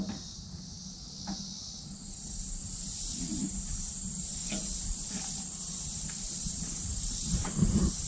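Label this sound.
insects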